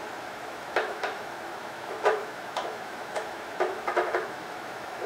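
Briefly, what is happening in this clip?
Light metallic clicks in short irregular bunches, a hand tool working the bolts of a Harley-Davidson V-Rod's front side cover.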